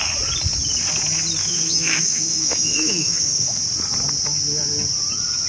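Steady high-pitched buzzing of an insect chorus, with faint voices talking in the background.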